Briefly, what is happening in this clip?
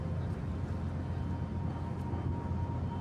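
Steady low rumble of city traffic and urban background noise, with a faint steady tone over it.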